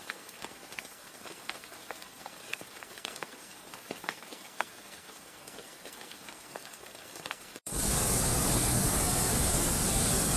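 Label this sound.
river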